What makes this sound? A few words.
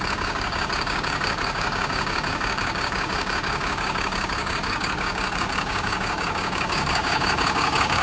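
truck engine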